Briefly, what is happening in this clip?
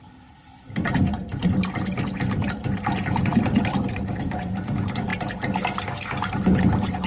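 Water swirling in a toilet bowl.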